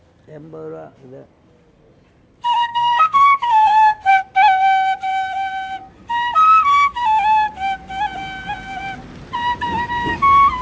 Fisherman Colony, Mahabalipuram, Tamil Nadu, Inde - Mamallapuram - Le vendeur de flûtes
Mamallapuram - Le vendeur de flûtes
Chengalpattu District, Tamil Nadu, India, 22 June 2008